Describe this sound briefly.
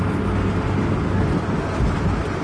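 Mitsubishi Pajero driving along a winding road, heard inside the cabin: steady engine hum and road noise.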